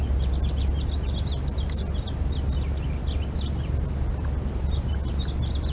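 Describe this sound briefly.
Small birds chirping in quick runs of short, high notes, which come and go, over a steady low rumble that is the loudest sound throughout.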